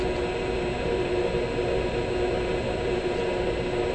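Milling machine running steadily at low spindle speed with its motor humming, the end mill spinning free above the work and not yet cutting.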